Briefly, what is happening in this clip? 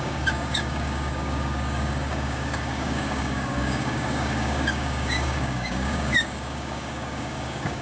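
Caterpillar D5K XL crawler bulldozer's four-cylinder diesel engine running steadily under load as it pushes soil and brush, its note dipping briefly now and then.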